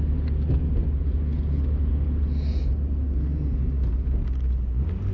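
Mazda Miata's four-cylinder engine running steadily at an easy pace, a low rumble heard from inside the open-top cockpit, with road and wind noise.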